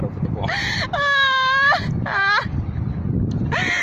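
A young woman's voice making high-pitched mock-ghost wails: a long steady held note about a second in, then a shorter falling cry, and another cry near the end. A low rumble of wind or handling noise on the microphone runs beneath.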